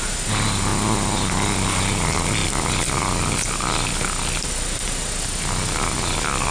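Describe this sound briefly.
Domestic cat growling low and steadily in its throat while it gnaws and chews a dog's dental chew stick: a food-guarding growl over the stolen treat. The growl comes in long stretches, with the rasp of teeth on the chew running underneath.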